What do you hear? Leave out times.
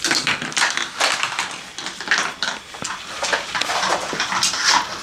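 Hard plastic Nina Ottosson dog treat puzzle clattering and knocking as a dog noses and paws at it for the treats, in quick irregular clicks, with loose plastic pieces rattling on the wood floor.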